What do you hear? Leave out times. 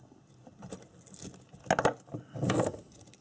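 Hand tools working a Honda CB250N motorcycle stator as the old copper winding is pulled off an ignition coil: pliers and a metal pick scrape, click and snag on the coil, with rustling wire and irregular small metallic clicks.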